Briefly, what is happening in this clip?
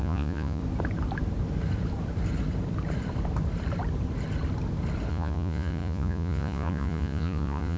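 Steady low outdoor rumble at the water's edge, with faint, scattered small clicks and splashes.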